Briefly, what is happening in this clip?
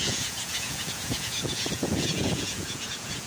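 A flock of mallard ducks quacking in a dense, overlapping run of short calls, with gulls' higher-pitched calls mixed in over most of the stretch.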